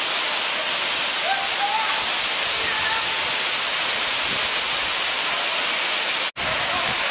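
Steady rush of water falling down a tall, cascading waterfall, with faint voices in the background. The sound cuts out for an instant about two-thirds of the way through.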